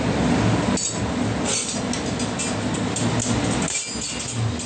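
Metal kitchen utensils clinking and scraping several times over a steady low hum.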